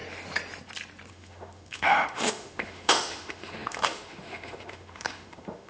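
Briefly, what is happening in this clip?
Close-up eating sounds: a person chewing and crunching mouthfuls of rice, shredded cabbage and stewed beef tendon, with wet mouth clicks and several louder, longer bites.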